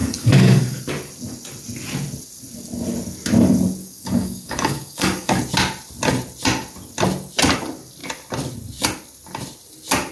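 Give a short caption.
Plastic toilet cistern fill valve being worked back and forth by hand.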